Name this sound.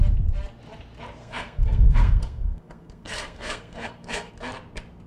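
cordless drill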